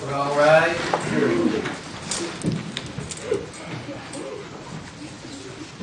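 Courtroom room sound: a drawn-out wavering voice in the first second, then low murmuring and faint shuffling and rustling of people moving about.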